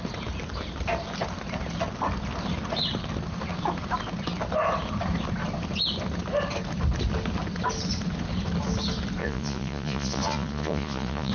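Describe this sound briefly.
A flock of hens feeding on scattered grain, with soft clucking and irregular short ticks from pecking at the ground.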